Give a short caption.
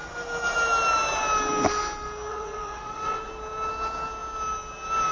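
Small electric RC pylon-racer model plane flying past.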